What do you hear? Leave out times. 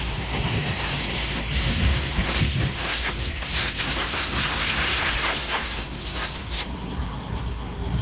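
Compressed-air blow gun hissing as chaff and dust are blown off a combine harvester.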